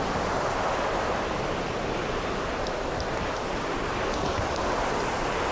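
Waterfall close by: a steady, loud rush of falling water.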